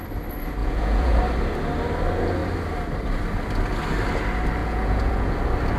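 Car driving, heard from inside the cabin: a steady low engine and road rumble with tyre noise, which gets louder about half a second in.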